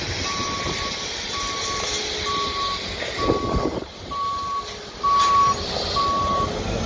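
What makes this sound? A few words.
reversing alarm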